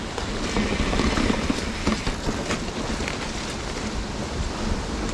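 Mountain bike riding a dry, leaf-covered dirt trail: steady tyre noise over the leaves and ground, scattered light knocks and rattles from the bike, and wind on the microphone.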